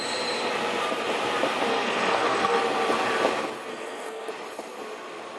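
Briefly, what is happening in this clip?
Taiwan Railways train passing close by.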